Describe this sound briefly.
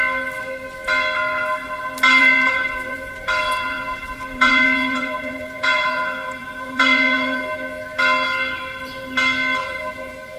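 A single church bell tuned to C (Do4), cast by Carlo Chiappani of Trento in 1906, swung full circle in the Tyrolean style and ringing alone.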